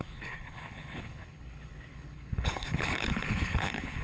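Low, steady car-cabin rumble. From about two and a half seconds in, a run of loud, irregular rubbing and knocking comes from the camera being turned around on its mount.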